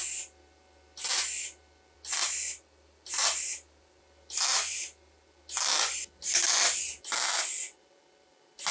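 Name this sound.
welder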